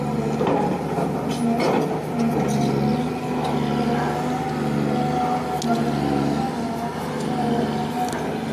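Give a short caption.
A steady motor hum, with occasional sharp clicks and scrapes from hands digging in dry, crumbly soil.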